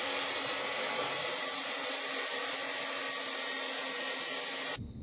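DeWalt abrasive chop saw cutting through metal bracket stock, giving a loud, steady, high hissing grind that stops abruptly near the end.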